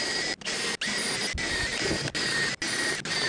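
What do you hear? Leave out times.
Electric drill in a portable drill-guide stand running at steady speed, boring T-nut holes into StarBoard HDPE plastic sheet.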